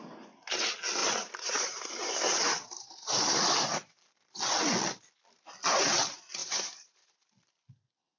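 Protective plastic film being peeled off a polycarbonate windshield, in four rough, crackling tearing pulls lasting about one to two seconds each.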